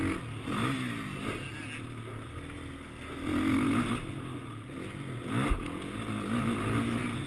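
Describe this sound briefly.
Motocross motorcycle engines revving hard and easing off again and again as bikes race past on the track.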